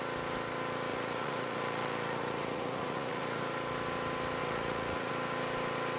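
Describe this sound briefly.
John Deere riding mower engine running steadily while the mower is driven around with the cutting blades disengaged.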